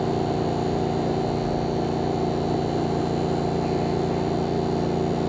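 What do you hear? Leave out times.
An electrofishing boat's machinery runs with a steady drone.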